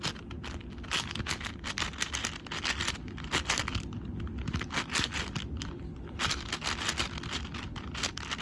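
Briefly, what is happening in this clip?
6x6x6 speed cube, lubricated with Silk, being turned fast by hand: rapid, irregular clacks and short scrapes of plastic layers, coming in quick clusters with brief pauses.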